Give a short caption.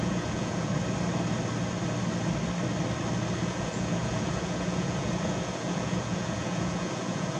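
A steady mechanical hum made of several fixed tones, like a motor or machine running without change.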